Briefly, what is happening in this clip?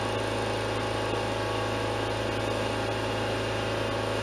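Ford Fusion engine held at a steady 3000 rpm, heard from inside the cabin as an even, unchanging hum. The warm engine is being held at speed to purge air pockets from the cooling system.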